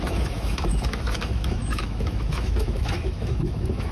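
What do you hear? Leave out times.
Small puppy paws pattering and claws clicking on wooden deck boards in quick, irregular taps as the puppies walk and play, over a low rumble.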